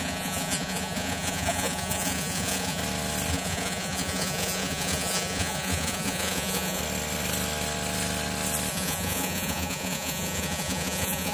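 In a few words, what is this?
brush cutter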